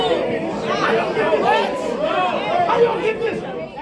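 Speech only: a man rapping a battle-rap verse a cappella, with other voices chattering in a large room.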